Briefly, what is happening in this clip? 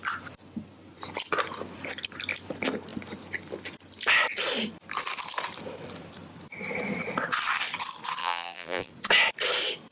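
Close-miked mouth sounds of biting and crunching wrapped snack bars, including a Bourbon Elise white-cream wafer stick, with plastic packaging crinkling. The sound comes as a series of separate sharp crunches and crackles.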